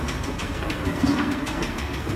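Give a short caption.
Subway train running through an underground station: a steady rumble with clattering, echoing around the platforms and escalators.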